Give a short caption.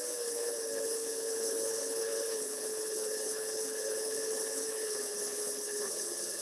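Sting S3's Rotax 912 engine and propeller drone in flight, heard over rushing airflow. The pitch steps down several times as power is pulled back on the descent toward landing.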